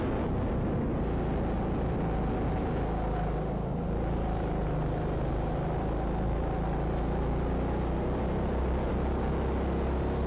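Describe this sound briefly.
Go-kart engine heard from on board at driving speed, its pitch rising and falling as the driver lifts off and accelerates through the corners. Loud and steady.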